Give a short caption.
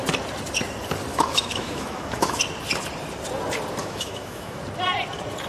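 Tennis rally in a doubles point on a hard court: a serve.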